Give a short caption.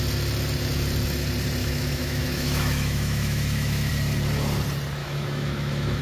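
Off-road vehicle's engine running at speed on a gravel trail, with tyre and wind noise.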